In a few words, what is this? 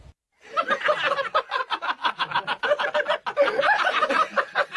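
laughter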